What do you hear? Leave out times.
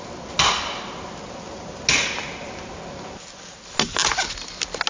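Axe chopping wood: a few soft swishes.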